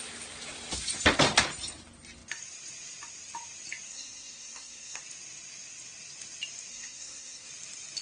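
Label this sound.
faucet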